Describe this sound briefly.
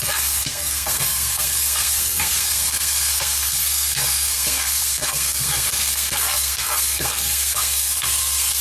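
Ground beef, onion, peppers and carrots sizzling in a cast-iron skillet, with a steady hiss, while a metal spoon stirs them with irregular scrapes and taps against the pan.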